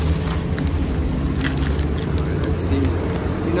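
Brown paper wrapping crinkling in short, scattered crackles as a parcel is cut open with a knife, over a steady low rumble of road traffic.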